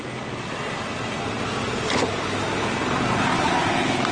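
Steady noise of a running car heard inside its cabin, growing slightly louder, with a sharp click about two seconds in and another just before the sound cuts off abruptly near the end.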